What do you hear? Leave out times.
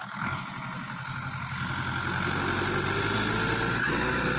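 Tractor engine working hard under load as it tries to pull a heavily loaded sugarcane trolley up out of a stuck position on a sandy slope.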